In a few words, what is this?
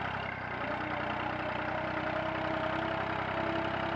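tractor engine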